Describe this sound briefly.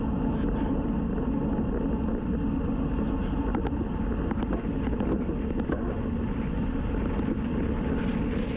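Steady wind rush on a road bike's handlebar camera microphone, mixed with the hum of the tyres on asphalt, at around 24 mph.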